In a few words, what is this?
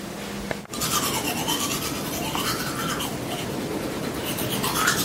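toothbrush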